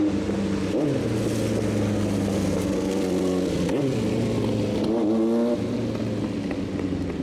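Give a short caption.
Yamaha R1 sport bike's inline-four engine being ridden hard, revving up through the gears with its pitch climbing and dropping at each shift. In between it runs at a steady pitch with a few short throttle blips.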